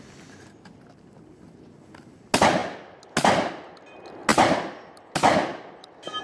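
Four gunshots from a competitor's rifle, about a second apart, each echoing off the range berms. They are followed near the end by a brief metallic ring.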